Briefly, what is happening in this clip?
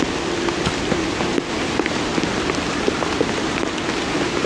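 Rain falling on a tarp overhead, heard from beneath it: a steady hiss with many sharp, irregular taps of single drops striking the sheet.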